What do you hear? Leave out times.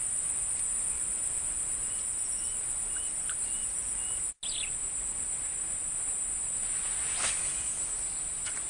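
Steady high-pitched drone of insects.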